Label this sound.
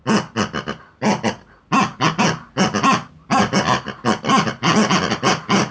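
squeeze toy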